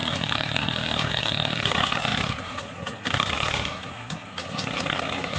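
Tractor engine running steadily, easing off about halfway through, with a higher steady hum joining near the end.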